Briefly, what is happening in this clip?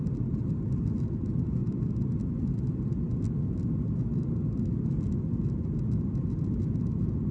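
A Boeing 737-800's CFM56-7B jet engines and the aircraft rolling down the runway at takeoff power, heard inside the cabin as a loud, steady deep rumble.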